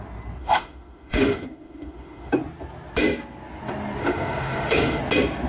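Hammer striking a chisel to knock the slotted metal sleeve of a worn front wishbone (control arm) bush off its shaft: four hard, irregular metal-on-metal blows with a short ring after some of them, and a couple of lighter taps between.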